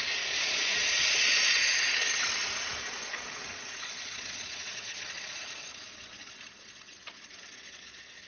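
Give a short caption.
Model railway trains running: the whir of small locomotive motors and the rattle of wheels over the rails.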